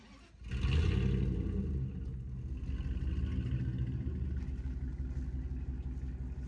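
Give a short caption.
A vehicle engine running loudly while it tows a car-hauler trailer loaded with an old car.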